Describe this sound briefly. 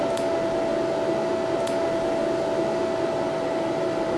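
TIG welding arc from a YesWelder TIG 200P running a bead along a 1/8-inch plate: a steady, even hiss with a constant mid-pitched whine, broken by a few faint ticks.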